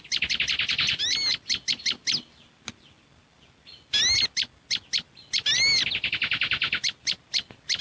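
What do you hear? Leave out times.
Recorded bird-trapping lure call of small songbirds.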